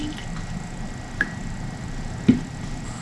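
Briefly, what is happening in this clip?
Coffee poured from a stainless steel percolator into a ceramic mug, the handling quiet overall.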